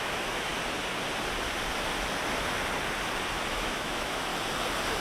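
Ocean surf breaking and washing up the beach: a steady rush of noise.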